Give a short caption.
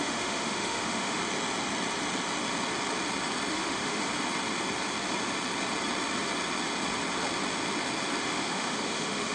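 Handheld gas torch burning with a steady hiss as its flame heats the cast iron exhaust manifold's heat-riser flap.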